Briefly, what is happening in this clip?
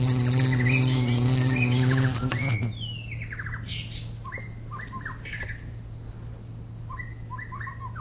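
Flying insect buzzing.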